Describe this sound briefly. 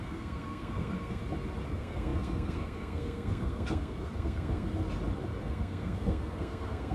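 Osaka Monorail 1000 series field-chopper-controlled monorail car running along its guideway. A steady, heavy rumble is heard with a few steady whining tones over it, and a handful of faint clicks come at intervals.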